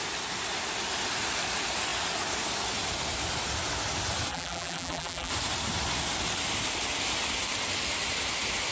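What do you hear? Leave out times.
Creek water running high and rushing over a low concrete spillway, tumbling as white water into the pool below: a steady, unbroken rush.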